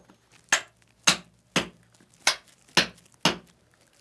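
Repeated sharp knocks, about two a second, as wooden lasts are struck into new giveh cloth shoes to stretch and set them to shape.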